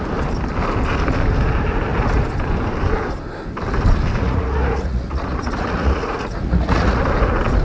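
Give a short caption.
Mountain bike descending a dirt and gravel trail, heard from a camera on the bike or rider: tyres rolling and crunching over loose ground, the bike rattling and knocking over bumps, and wind rushing over the microphone.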